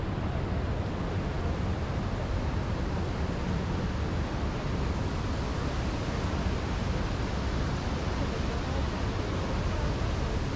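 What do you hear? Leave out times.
Iguazu Falls' rapids and cascades: a loud, steady, even rush of falling and churning white water.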